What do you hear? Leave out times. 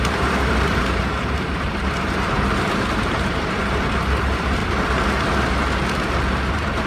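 Steady rain on a car windshield, heard from inside the car as an even hiss with a low rumble underneath.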